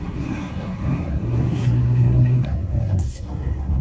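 A car heard from inside its cabin while driving: engine and road noise make a steady low hum.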